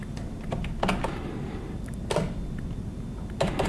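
A few faint, separate key presses on a computer keyboard, spaced irregularly: the command being entered in a terminal.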